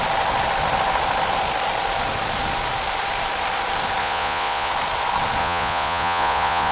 under the high voltage lines, Utena, Lithuania
snow is falling on the crackling high voltage lines...tractor passing by my recorder...